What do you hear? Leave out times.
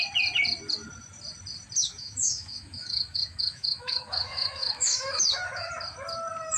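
Caged songbirds chirping in rapid, high trilling bursts that come and go, over a steady high-pitched buzz.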